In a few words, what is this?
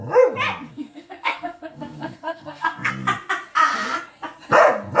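dog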